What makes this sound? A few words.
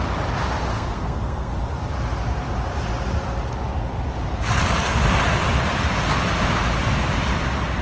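ocean waves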